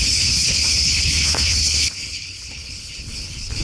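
Steady high-pitched insect chorus that cuts off suddenly about two seconds in, leaving a quieter outdoor background.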